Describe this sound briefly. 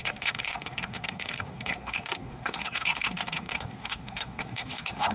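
Bolts, washers and steel parts of a dust collector's wheeled base clinking and rattling during assembly, in many sharp, irregular clicks and jingles.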